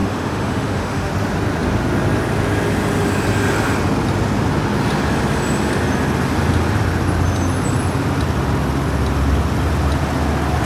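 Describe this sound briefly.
Road traffic at an intersection: cars driving past, with one vehicle's low engine and tyre sound growing louder as it passes close.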